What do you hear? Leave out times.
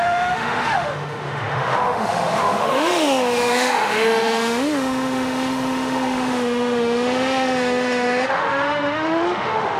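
Turbocharged 1JZ-GTE straight-six in a JZZ30 Toyota Soarer, upgraded to a GT3-series turbo, revving up and down repeatedly through a drift.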